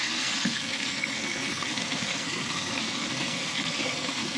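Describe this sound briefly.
Tap water running steadily into a kitchen sink and draining away, testing a drain line just snaked clear of a grease clog.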